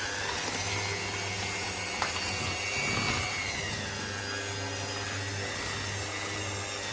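Electric hand mixer running steadily, its beaters whisking cake batter in a stainless steel bowl. The motor's whine sags briefly in pitch about halfway, and there is a single tick about two seconds in.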